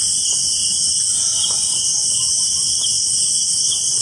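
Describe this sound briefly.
Night chorus of crickets and other insects: a steady, high-pitched chirring with no break. Faint low rustling and small knocks sit underneath.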